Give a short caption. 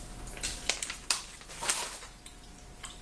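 Scattered small crinkles and clicks from a plastic candy wrapper being handled, with mouth sounds of gummy candy being chewed, over a steady low room hum.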